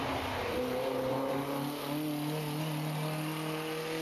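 Rally car engine running hard at high revs as the car drives past on the stage, its pitch stepping up a few times.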